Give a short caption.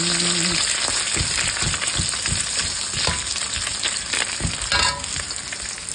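Bacon, a sausage patty and a hash brown sizzling in hot fat in a steel pan, with a metal spatula scraping and tapping against the pan.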